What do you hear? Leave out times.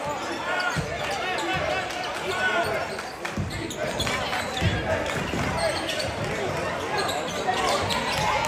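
A basketball being dribbled on a hardwood gym floor, with scattered knocks from the ball.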